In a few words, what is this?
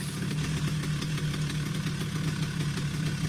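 scooter engine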